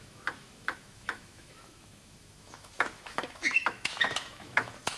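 A table tennis ball bouncing four times at an even pace, then a fast rally from about two and a half seconds in: the ball clicking rapidly and irregularly off the bats and the table.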